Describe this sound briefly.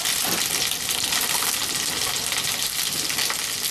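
Chicken pieces sizzling and crackling steadily in hot oil in a nonstick frying pan, stirred and turned with wooden chopsticks.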